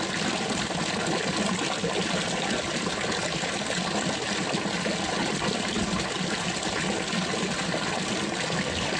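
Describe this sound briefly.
Water from a stone fountain's spout splashing steadily into its basin.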